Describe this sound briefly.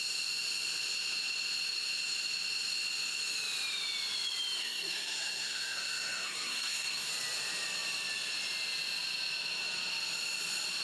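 F-15 jet engines running with a loud, steady high-pitched whine.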